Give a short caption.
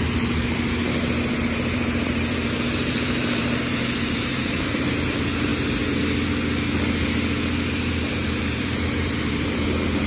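Washworld Revv touchless car wash spraying high-pressure water over a car from its moving arch: a steady hiss of spray with a steady low hum underneath.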